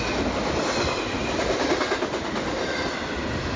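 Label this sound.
freight train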